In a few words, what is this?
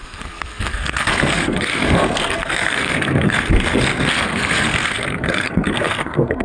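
whitewater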